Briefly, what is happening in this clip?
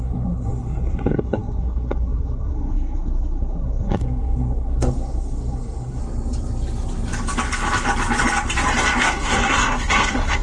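Stainless steel toilet in a Metro-North M3 railcar restroom flushing.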